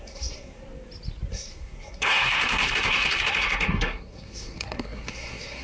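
2000 Suzuki GSX-R750's electric starter cranking its inline-four engine for about two seconds, a fast even pulsing churn, then stopping without the engine catching. A couple of sharp clicks follow about a second later.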